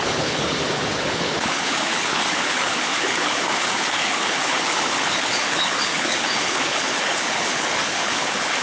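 Small forest stream running over stones: a steady rush of water.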